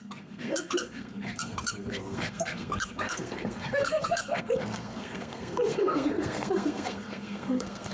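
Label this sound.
dog toy squeaker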